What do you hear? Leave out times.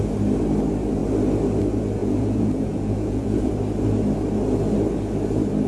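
Cabin drone of a De Havilland Dash 8-300 turboprop's Pratt & Whitney PW123 engines and propellers: a steady low hum with evenly spaced tones above it and a rumble underneath, holding a constant level.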